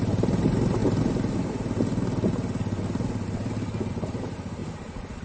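Motorcycle engine running with a steady low pulsing beat that gradually grows fainter as the bike moves away.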